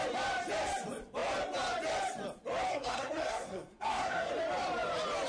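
Loud shouted prayer by a woman and a man, voices overlapping, in phrases broken by brief pauses about one, two and three and a half seconds in.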